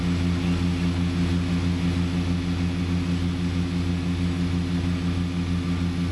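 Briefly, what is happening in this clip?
Light high-wing aircraft's propeller engine running steadily, heard from inside the cabin.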